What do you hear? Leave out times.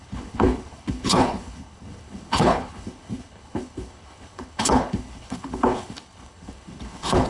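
Chef's knife slicing a peeled daikon radish into quarter rounds on a plastic cutting board.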